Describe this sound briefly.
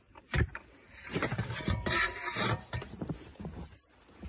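Snow being cleared off a roof: irregular scraping and crunching noises.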